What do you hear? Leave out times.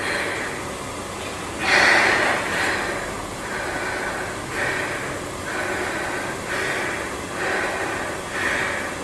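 A person breathing hard.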